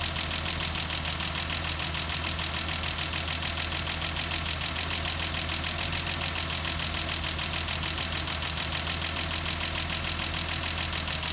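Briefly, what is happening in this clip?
BMW M20B25 straight-six engine of a 1989 BMW 325i idling steadily.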